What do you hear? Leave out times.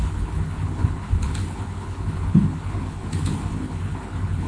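Steady low background hum with a few faint clicks, like mouse clicks, spread through it.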